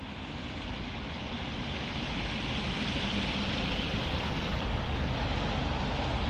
Soundscapes > Urban
Car driving by recorded in an urban area.
car, traffic, vehicle